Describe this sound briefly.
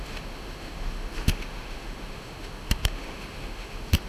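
Kayak paddling.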